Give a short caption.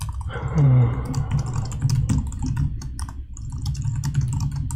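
Computer keyboard typing in quick runs of keystrokes, with a couple of short pauses.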